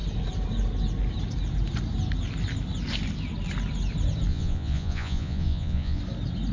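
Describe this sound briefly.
Outdoor ambience: birds chirping, with short high calls scattered all through, over a steady low rumble, with a few light clicks.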